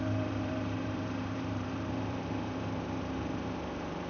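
The last chord of an acoustic guitar ringing out and fading, its higher tones dying first, over a steady low hum.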